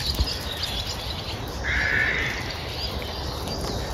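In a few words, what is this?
bird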